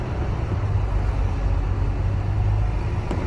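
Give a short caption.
Double-decker bus driving, heard from inside: a steady low engine drone and road rumble that shifts up and down in pitch as the bus pulls and eases off.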